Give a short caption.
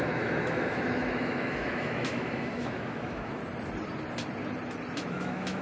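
Street traffic.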